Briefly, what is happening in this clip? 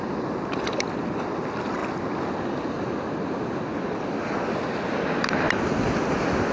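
Sea washing over a rocky shore with wind on the microphone, a steady rushing hiss.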